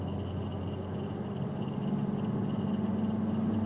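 Vehicle engine running steadily, its hum edging up slightly in pitch and loudness after about halfway. A faint rhythmic high-pitched chirping sounds above it.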